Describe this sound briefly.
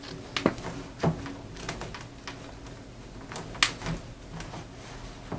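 Plastic clicks and light scraping as the accordion side panel of a small window air conditioner is slid onto the unit's side rail: a handful of sharp clicks.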